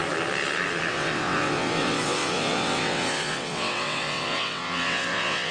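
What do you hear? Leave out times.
Several motocross bikes racing together, their engines overlapping and revving up and down as they accelerate through the track.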